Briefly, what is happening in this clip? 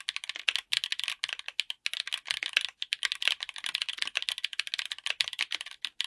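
Mechanical keyboard with Akko V3 Cream Black Pro linear switches, GMK ABS Cherry-profile keycaps and an FR4 plate in an aluminium case, typed on fast and continuously.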